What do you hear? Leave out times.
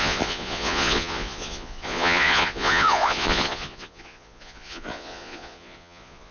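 Rustling and crinkling of camping gear being handled and packed: a pad being rolled up and items pushed into a nylon bag, in irregular bursts with small knocks.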